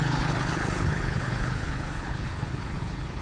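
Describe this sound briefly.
A motor vehicle passing by.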